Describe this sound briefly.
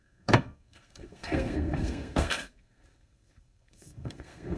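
Handling noise from a metal module being fitted into the receiver's metal chassis.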